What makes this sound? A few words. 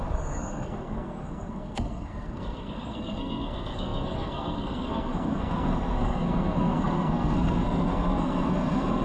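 vehicle traffic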